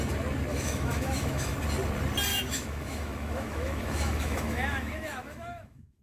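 Busy street ambience: several people talking at once over a steady low rumble of vehicle engines, with occasional clicks. It cuts off abruptly near the end.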